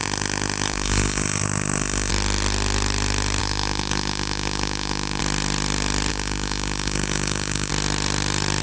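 Steady rushing hiss, with a low rumble that comes up about half a second in, from a Severn-class lifeboat running fast through choppy sea.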